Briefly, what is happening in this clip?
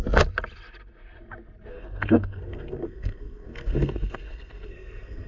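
Water splashing and sloshing with several sharp knocks, over a low rumble of wind on the microphone.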